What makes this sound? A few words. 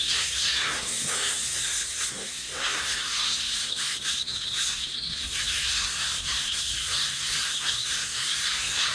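compressed air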